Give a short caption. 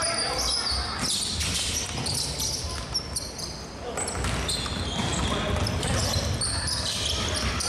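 Basketball game on a hardwood court in a large gym: the ball being dribbled and bounced, with sneakers squeaking as players run and cut.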